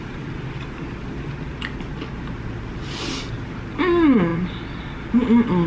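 A person chewing with faint wet mouth clicks, then a short sniff about two and a half seconds in. This is followed by two closed-mouth 'mmm' hums, the first sliding down in pitch.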